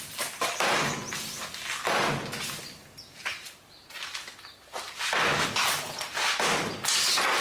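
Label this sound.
wall demolition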